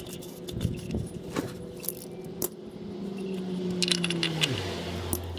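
Light clicks and clinks as a cartridge oil filter canister is threaded onto the engine by hand, with tools shifting about. A low hum drops in pitch a little past halfway, then holds steady.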